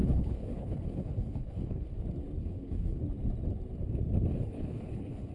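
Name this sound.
car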